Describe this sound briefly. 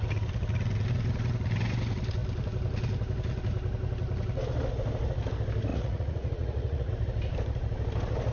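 Suzuki V-Strom 650's V-twin engine running at low speed on a rough, rocky dirt trail, with a few sharp knocks as the bike jolts over stones.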